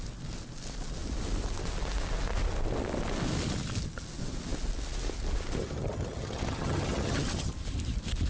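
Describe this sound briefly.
A lathered, foamy sponge squeezed and rubbed directly against a microphone, making close wet squishing and crackling with dense little pops.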